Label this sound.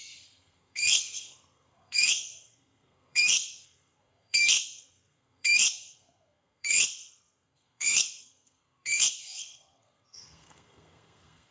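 lovebird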